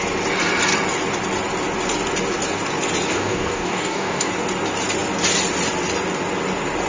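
Induction cooktop running with a steady hum and hiss as water heats around noodles in a stainless steel bowl. A brief rustle about five and a half seconds in.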